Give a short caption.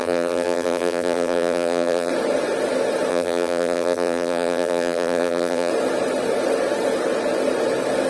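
30 W Raycus fiber laser marking machine running as it engraves anodised aluminium: a steady, even hum and hiss that holds without change.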